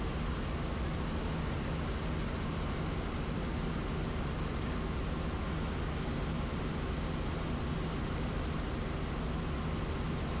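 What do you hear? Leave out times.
Helicopter in flight: the steady drone of its engine and rotors, with an even low hum and no change in pitch or loudness.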